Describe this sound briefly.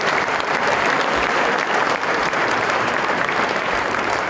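Audience applauding.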